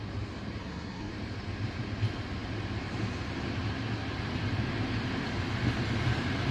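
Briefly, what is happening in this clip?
A train of old diesel railcars, led by an ALn 668-type unit, passing along a station track.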